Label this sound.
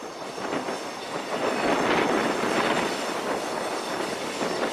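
diesel locomotive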